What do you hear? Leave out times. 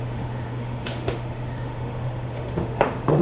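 Scattered clicks and light clatter of cables, connectors and small hard parts being handled as the 3D printer's wiring is untangled.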